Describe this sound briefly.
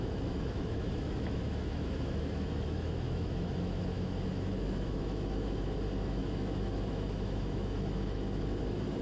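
Light single-engine propeller airplane's piston engine and propeller droning steadily in flight on approach to a runway.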